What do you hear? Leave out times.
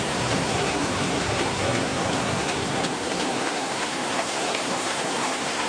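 RYOBI 758P eight-colour sheetfed offset press running: a steady, loud mechanical din of fast, even clatter and hiss from the feeder and printing units as sheets are fed.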